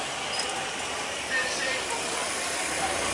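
Busy background noise with faint, indistinct voices, and a low rumble coming in near the end.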